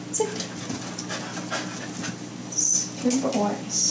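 Schnauzers shifting on rubber balance discs as they settle into a sit, with scattered soft clicks, some panting and a short whine-like sound about three and a half seconds in. A soft murmured voice with hissed sounds comes in near the end.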